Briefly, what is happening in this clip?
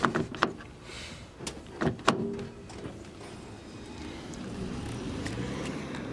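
Clicks and knocks of a car door being opened and handled.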